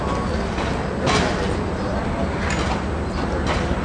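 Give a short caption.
Rodeo arena ambience: background voices of the crowd and a steady hum, broken by a few sharp knocks.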